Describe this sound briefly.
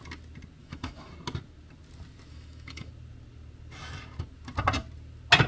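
Pen scratching on a pine board as it traces around a plastic power point box, with the box and board shifted and knocked on a wooden bench.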